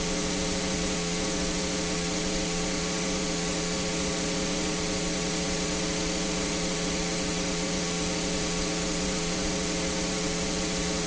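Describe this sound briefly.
Steady electrical mains hum: a low, unchanging buzz with a stack of evenly spaced overtones over a faint hiss, and no other sound.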